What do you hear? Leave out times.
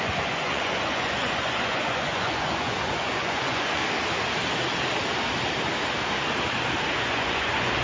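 Water rushing steadily over a low concrete river weir.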